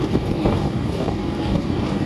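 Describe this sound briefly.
Wind rushing over a bicycle-mounted action camera's microphone, with tyre and road noise from a road bike riding at about 20 mph.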